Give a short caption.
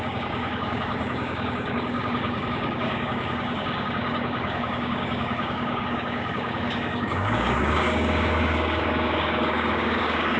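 Diesel engine of a long-reach demolition excavator running steadily.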